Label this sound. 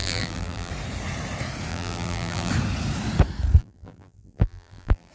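wind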